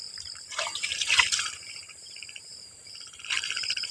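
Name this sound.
frog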